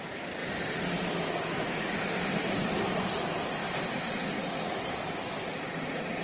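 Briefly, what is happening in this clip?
Container freight train running past close by.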